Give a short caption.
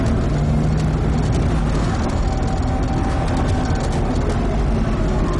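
Volvo B7TL double-decker bus's engine and ZF Ecomat automatic gearbox pulling the bus along.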